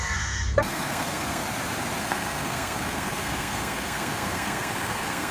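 Steady rushing of water falling in a fountain cascade, starting abruptly about a second in after a click and a few faint chirps.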